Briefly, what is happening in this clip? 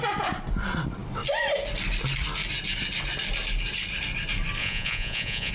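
Scales being scraped off a mangrove jack, in rapid, continuous scraping strokes.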